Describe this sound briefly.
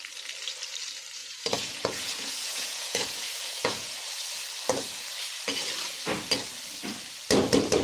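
Onion, tomato and green-chilli masala sizzling in hot oil in a metal pan, with a spatula scraping and knocking against the pan now and then.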